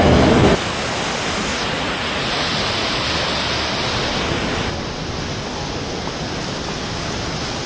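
Water from an indoor fountain's jets splashing, a steady rushing hiss. A louder, deeper din stops about half a second in.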